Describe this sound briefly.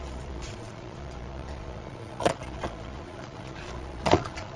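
A cardboard blaster box of trading cards being handled and torn open by hand.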